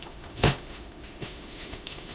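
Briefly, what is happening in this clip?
Cardboard shipping box of a washing machine being opened and handled by hand: irregular scraping, rustling and tearing of cardboard and packing, with sharp knocks and taps scattered throughout.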